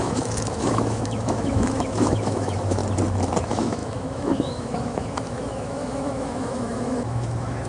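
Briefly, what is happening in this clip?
Many honeybees buzzing in flight, a steady hum.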